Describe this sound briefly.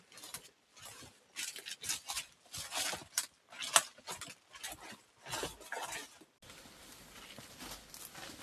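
Footsteps crunching on dry leaf litter and twigs, with clothing and a backpack brushing through undergrowth, in an irregular walking rhythm.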